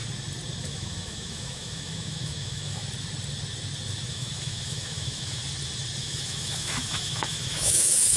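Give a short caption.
Steady high-pitched chorus of insects.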